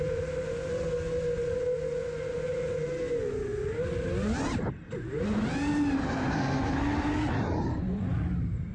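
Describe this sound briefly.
Five-inch FPV quadcopter (iFlight Nazgul Evoque F5) in freestyle flight, recorded from the camera on board: its brushless motors and propellers whine continuously, the pitch rising and falling as the throttle changes, with a few short dips in level.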